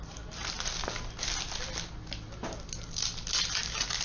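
Foil trading-card pack wrapper being torn open and crinkled by hand, in irregular crackles.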